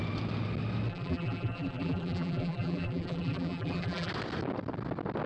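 Dodge Ramcharger's engine pulling hard in fourth gear with the transfer case in locked low range, with wind noise over the open cab and a faint high whine rising slightly over the first few seconds. From about four and a half seconds in, the truck bangs and rattles as it bounces over the dirt track.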